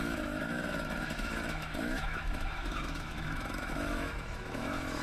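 Dirt bike engine revving up and down, with a quick rising rev about one and a half seconds in.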